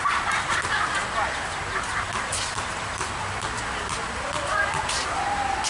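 Soccer ball bouncing on a hard tennis court and being kicked: a run of sharp smacks about two a second through the middle, with a few scattered ones before and after.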